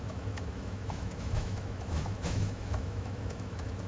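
Scattered light clicks and taps, with a small cluster of louder ones in the middle, about one and a half to two and a half seconds in.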